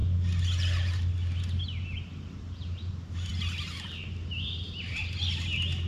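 Wild birds singing and calling in short chirps and trills, over a steady low hum.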